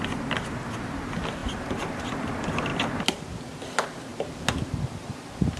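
Scattered small clicks and taps of plastic and metal plumbing fittings being handled at a plastic drum, with a few sharper ticks about two and a half to four and a half seconds in.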